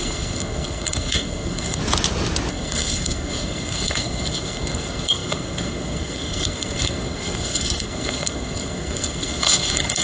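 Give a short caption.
Utility knife blade carving and shaving a wooden lure body: scattered short scraping cuts and sharp clicks as the blade catches and slices the wood.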